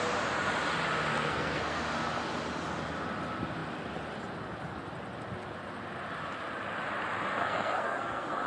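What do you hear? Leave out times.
Jet engines of a TAP airliner during its landing rollout.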